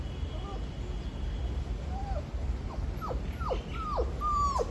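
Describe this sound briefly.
A Labrador puppy whimpering.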